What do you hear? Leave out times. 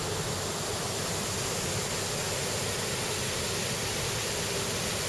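Waterfall cascading over broad rock ledges into a pool: a steady, loud rush of water.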